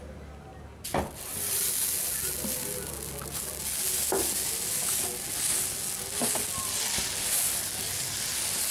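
Dosa batter sizzling on a hot griddle. The hiss starts suddenly about half a second in as the batter hits the pan, then holds steady while a steel ladle spreads it in circles, with a few light clicks of the ladle on the pan.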